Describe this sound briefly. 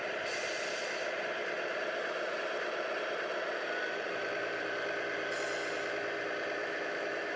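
Radio-controlled Scania 113 model truck driving, with a steady engine-like drone whose pitch rises and falls as it moves.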